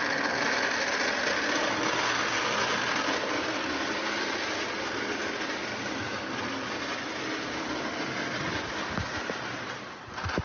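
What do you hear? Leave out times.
Lionel postwar No. 51 Navy Yard switcher running along three-rail O gauge track, its small electric motor and gears whirring with a rattle of wheels on the rails.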